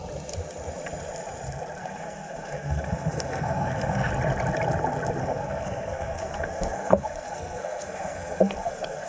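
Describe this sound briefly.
Underwater sound of a scuba diver breathing through a regulator.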